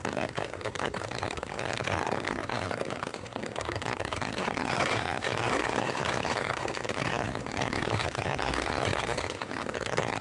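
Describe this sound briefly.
Steady rain falling on the tarp and tent, growing heavier and easing in waves.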